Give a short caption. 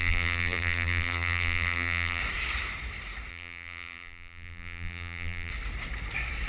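Wind buffeting the camera microphone over steady splashing and rushing of choppy waves against a sea kayak's hull and paddle.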